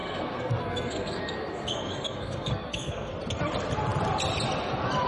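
Basketball bouncing on a hardwood court, a few separate thumps, with short high squeaks of sneakers and arena crowd noise that swells near the end.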